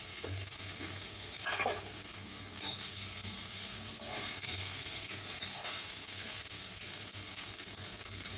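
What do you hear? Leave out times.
Chopped onions frying in hot mustard oil in a kadai with a steady sizzle. A spatula scrapes and clicks against the pan now and then as they are stirred.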